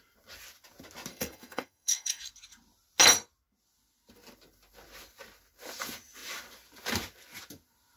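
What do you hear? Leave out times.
Cardboard box and foam packing being handled as a laser engraver is unpacked: irregular rustling, rubbing and knocks.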